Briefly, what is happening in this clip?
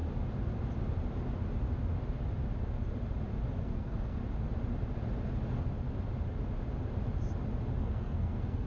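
Cabin noise of a BMW 330i's N52 3.0-litre straight-six at high Autobahn speed: a loud, steady roar of wind and tyres with the engine's hum underneath.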